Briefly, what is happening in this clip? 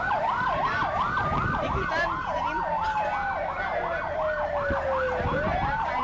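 Fire truck siren sounding continuously while responding.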